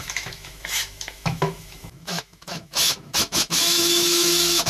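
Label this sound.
cordless drill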